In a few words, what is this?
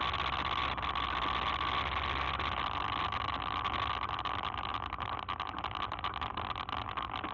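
ATV engine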